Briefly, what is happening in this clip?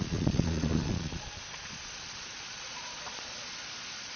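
1-inch scale Minnie model steam traction engine giving off a steady high hiss of steam.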